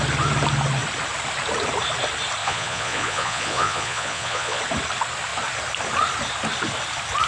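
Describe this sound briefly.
Steady rush of river water around a small boat.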